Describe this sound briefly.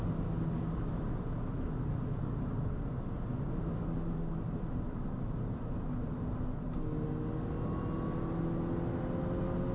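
Mini John Cooper Works GP (R53), with its supercharged 1.6-litre four-cylinder, driven at high speed: a steady engine drone under heavy road and wind noise.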